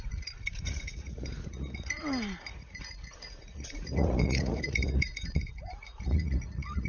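Hare-hunting hounds whining and yelping in short falling cries, with more yelps starting near the end, over a steady tinkle of bells on their collars. A loud rush of wind or brush rustle about four seconds in.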